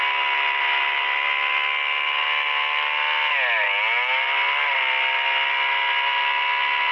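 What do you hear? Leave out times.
STIHL 070 two-stroke chainsaw running at high revs while ripping lengthwise through a Merbau log.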